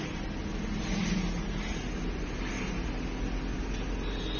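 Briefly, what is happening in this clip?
Engine and road noise heard from inside a moving vehicle in city traffic: a steady low rumble, with a couple of short high tones from outside.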